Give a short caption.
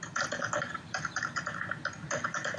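Typing on a laptop keyboard: quiet key clicks in short runs with pauses between them, as a short list of names is entered.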